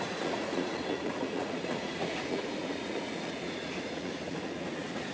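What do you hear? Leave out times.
Freight train's cars rolling past on the track.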